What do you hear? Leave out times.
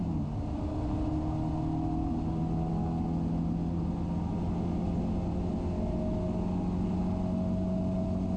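Race car engine heard from inside the cabin under way on track.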